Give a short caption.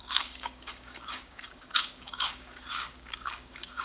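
Close-miked chewing of a bite of pulled pork barbecue sandwich.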